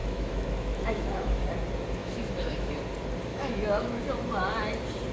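Dog whining in short squeaky whimpers that bend up and down in pitch, a few spread out and a cluster about three and a half to four and a half seconds in.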